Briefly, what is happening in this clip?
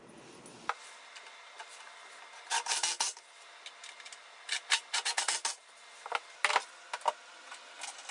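Clatter of hands working on a wooden box and its metal corner clamps.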